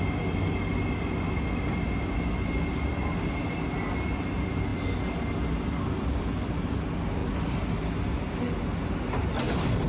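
Interior running noise of a Kawasaki C151B metro train slowing into a station: a steady rumble, with a high, wavering wheel squeal in the middle. A single sharp clunk comes near the end.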